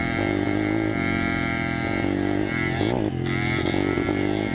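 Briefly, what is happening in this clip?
Off-road motorcycle engine heard from the bike being ridden, pulling hard with its pitch climbing as it revs up.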